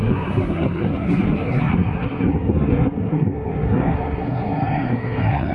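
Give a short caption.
An aircraft passing overhead, its engine tone a thin whine that slowly falls in pitch, over a steady low rumble.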